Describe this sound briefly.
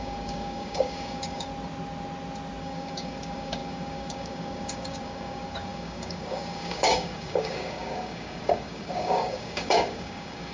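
Scattered metallic clinks and taps from bolting a sheet-metal chuck guard onto a CNC lathe's spindle face.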